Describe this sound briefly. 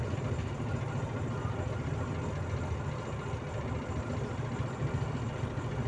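Inside a Volzhanin-5270 city bus under way: steady engine and road rumble.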